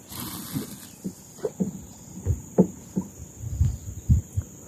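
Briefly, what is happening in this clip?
Fishing tackle being handled and worked.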